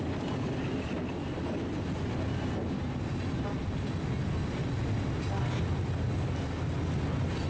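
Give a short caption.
EMD SW8 switcher's two-stroke V8 diesel engine running steadily as the locomotive rolls slowly past at close range.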